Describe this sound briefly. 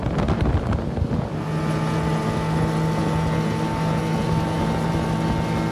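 Modified 9.8 hp outboard motor running steadily at high revs, driving a small aluminium boat on the plane, with water spray and wind rushing past.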